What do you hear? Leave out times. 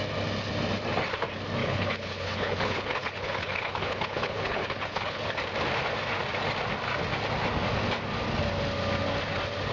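Link-Belt 210 tracked excavator's diesel engine running under load as its bucket tears into a wood-frame house, with wood cracking and debris crashing down.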